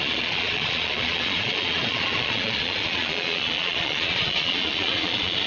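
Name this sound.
background noise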